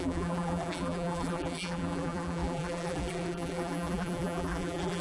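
Steady low background hum and rumble, with a few light clicks and taps as a chrome windshield trim molding is pressed into place against the car body.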